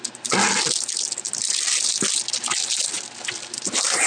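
Clear plastic packaging crinkling and crackling as a folded football jersey is handled and pulled out of its box, in a dense run of small crackles.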